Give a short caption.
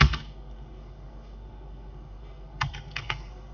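Computer keyboard keystrokes.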